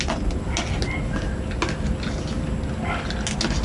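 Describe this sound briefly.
Scattered light clicks and taps of wires and alligator clips being handled against a plastic tub.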